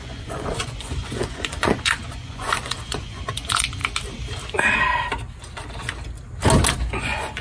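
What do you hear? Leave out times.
Scattered small metallic clicks, rattles and knocks as wiring and small parts are worked loose from a stripped car front clip.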